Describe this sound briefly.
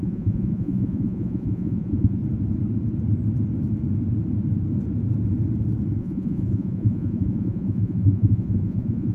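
Steady low roar inside the cabin of a Boeing 777-200ER in flight: engine and airflow noise.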